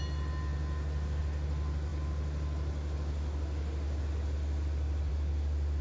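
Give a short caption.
A standing diesel passenger train idling at the platform.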